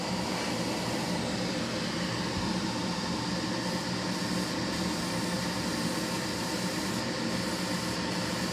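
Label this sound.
airbrush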